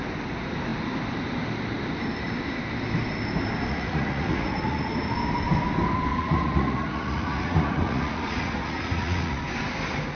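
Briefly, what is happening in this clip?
London Underground S8 stock train pulling out of the platform: a rumble with a traction-motor whine that rises slowly in pitch as it gathers speed.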